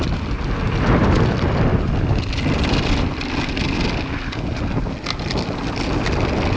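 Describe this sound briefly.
Mountain bike rolling fast down a dirt trail: wind rushing over the camera's microphone, tyres crunching on the dirt, and scattered rattles and knocks from the bike over bumps.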